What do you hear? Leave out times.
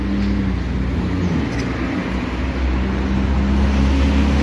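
A motor vehicle on the street.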